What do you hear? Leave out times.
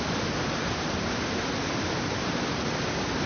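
Steady rush of a mountain stream running over rocky rapids.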